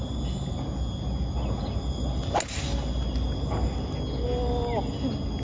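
A golf driver striking a teed-up ball: one sharp crack about two and a half seconds in. Insects hum steadily throughout.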